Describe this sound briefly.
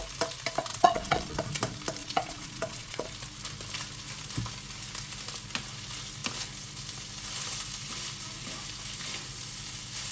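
Nasi goreng stir-frying in a nonstick pan: a steady sizzle under the repeated scrape and knock of a wooden spatula stirring meat, vegetables and chilli paste.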